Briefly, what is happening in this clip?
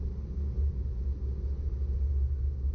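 Cabin noise of an Embraer E190 taxiing: a steady low rumble from its GE CF34 jet engines at low taxi power and the airframe rolling along the pavement, with faint steady engine tones above it.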